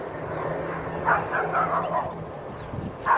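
A dog barking in two short bouts, about a second in and again near the end, over a low steady hum.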